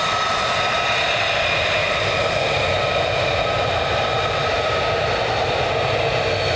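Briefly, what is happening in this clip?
F-35A fighter's Pratt & Whitney F135 turbofan running at taxi power: a steady jet whine with several high, even tones over the roar.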